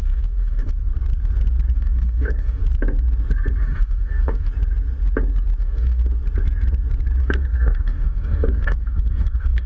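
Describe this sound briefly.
Jeep engine running with a steady deep rumble while the vehicle crawls off-road, with frequent short clicks and knocks from the tires rolling over leaves, sticks and rocks.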